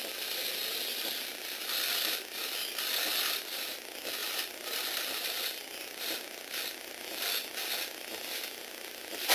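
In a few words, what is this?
toy vehicle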